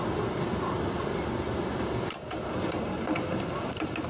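A GM windshield wiper motor runs with a steady hum. About two seconds in, the washer pump mounted on it starts clicking in quick, irregular ticks as its cam-driven mechanism works: the freshly repaired pump is working.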